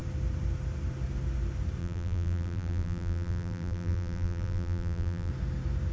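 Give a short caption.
Steady low rumble and hum inside the cabin of a Boeing 787 airliner taxiing on the ground, its engines at low thrust, with a few constant droning tones over the rumble.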